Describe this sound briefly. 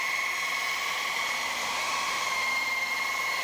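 Electric rotary polisher with a foam buffing pad running steadily against car paint, a high whine whose pitch steps up or down slightly several times as the pad is worked across the panel.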